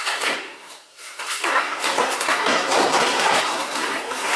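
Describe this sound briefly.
Irregular clattering, knocking and rattling of car parts and tools as the front end of a BMW E46 is taken apart by hand to reach the hood latches.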